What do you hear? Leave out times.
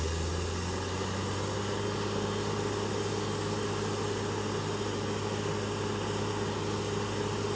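Truck-mounted borewell drilling rig's engine running steadily.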